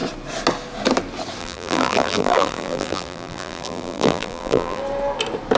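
Honda Civic plastic interior trim panels being handled and pried loose: scattered clicks and knocks of plastic, with a quick cluster of them about one and a half seconds in.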